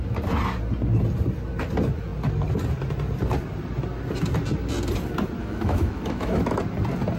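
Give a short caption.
Irregular thumps and knocks as a small red upright vacuum cleaner is carried down carpeted stairs, with footfalls and the machine bumping and rattling.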